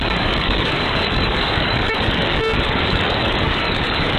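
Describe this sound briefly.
Loud, steady static hiss from a degraded TV recording, with no speech in it and a few faint short blips scattered through it.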